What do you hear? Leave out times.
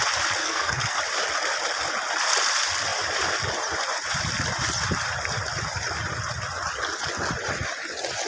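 Tubewell water gushing from a pipe into an irrigation channel: a steady rushing splash.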